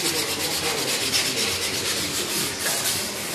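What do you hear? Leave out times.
Wet-and-dry abrasive paper rubbed by hand over wet, primed Honda XL100S body panels in quick back-and-forth strokes: wet flatting the paintwork ready for the colour coat.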